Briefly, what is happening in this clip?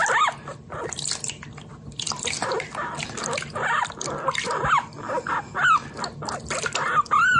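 Guinea pig squeaking ("pui pui") over and over while being washed in a basin of water.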